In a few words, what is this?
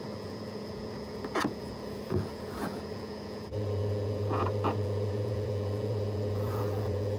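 embroidery needle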